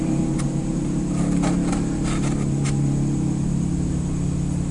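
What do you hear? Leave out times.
Scattered sharp clicks and taps as the motherboard and its AM3+ CPU socket are handled by hand, about five in all.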